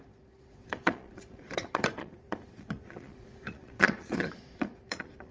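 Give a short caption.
Metal sockets and hand tools from a Craftsman socket set clinking and clicking irregularly as they are handled, over a faint steady hum.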